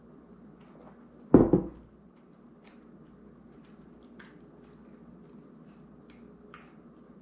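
Eating at a table: a fork clicking and scraping against a plate while cutting into a dense cream-filled coffee cake, with faint chewing. A single short loud thud about a second in.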